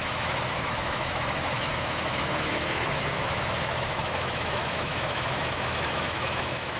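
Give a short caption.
GreenStar rice combine harvester running steadily, its engine humming under the even noise of the working machinery.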